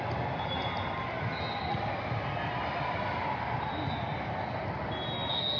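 Steady din of a large indoor sports hall during volleyball play: many voices chattering, with scattered thuds of balls bouncing on courts and a few brief high tones.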